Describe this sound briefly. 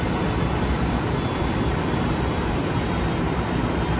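Steady flight-deck noise of an airliner on final approach: an even rush of airflow and engine noise with a low rumble underneath, holding level throughout.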